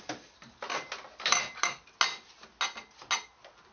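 Light, irregular clicks and knocks of small metal parts being handled, about ten across four seconds: the Davies Craig electric water pump being brought up to its bracket.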